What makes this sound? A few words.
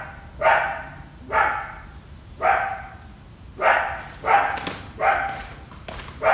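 canine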